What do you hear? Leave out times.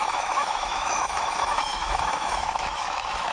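Hard plastic wheels of a toy motorbike rolling along a rough concrete wall top, a steady rolling noise.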